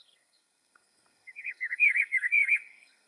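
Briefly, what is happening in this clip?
Rufous-browed peppershrike (pitiguari) singing.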